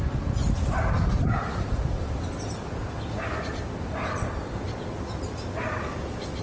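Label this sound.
dog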